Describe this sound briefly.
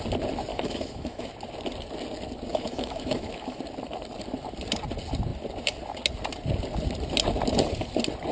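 Mountain bike grinding slowly uphill over loose rock and gravel: tyres crunching on stone, with frequent sharp clicks and knocks as the bike rattles over rocks.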